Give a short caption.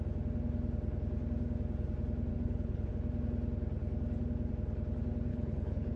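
Electrolux top-loading washing machine on its spin cycle, drum and agitator spinning a load of sneakers.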